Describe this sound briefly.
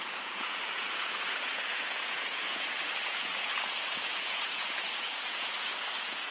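Fountain jets splashing into a basin.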